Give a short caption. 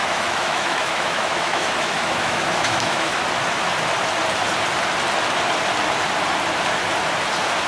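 Steady rain: an even hiss, with a few louder single drops ticking now and then.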